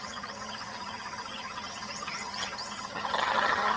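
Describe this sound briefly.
Insects chirping in a rapid, steady ticking chorus over a steady low hum.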